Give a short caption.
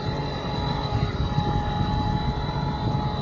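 Fliteboard Ultra eFoil's electric motor and propeller running at speed, a steady whine that wavers slightly in pitch, over a constant rushing noise of wind and water.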